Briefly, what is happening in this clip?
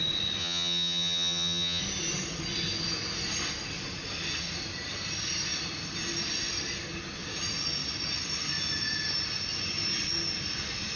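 Covered hopper cars of a CSX mixed freight train rolling past, a steady low rumble of wheels on rail with thin, high-pitched wheel squeals coming and going over it.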